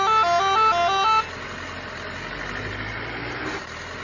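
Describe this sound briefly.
Truck engine running, with horn honking.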